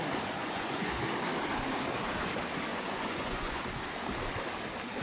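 Cicadas droning on one steady high pitch, over a constant rushing noise with scattered light crunches of footsteps on rough ground.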